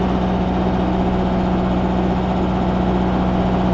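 A sailboat's engine running steadily while motoring under way, an even, constant hum.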